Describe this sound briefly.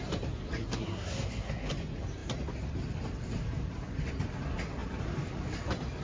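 A train rolling past close by: a steady rumble with the wheels clicking over rail joints at irregular intervals.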